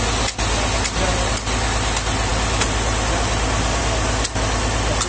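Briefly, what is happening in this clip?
An engine running steadily with a low drone, dipping briefly now and then, with a few faint sharp taps of a hammer striking the wood.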